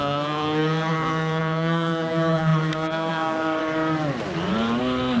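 Electric RC speedboat running at speed: a steady whine from its motor and propeller. About four and a half seconds in the pitch dips sharply and comes back up as the throttle is eased and opened again.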